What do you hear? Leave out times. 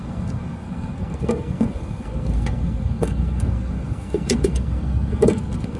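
Scattered clicks, knocks and rattles of wires and tools being handled inside a sheet-metal electrical control panel.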